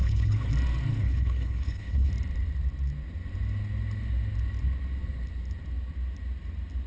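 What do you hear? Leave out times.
Land Rover Defender driving over sand dunes, its engine and running gear heard from a bonnet-mounted camera as a low rumble that swells and eases with the throttle, with a few sharper jolts along the way.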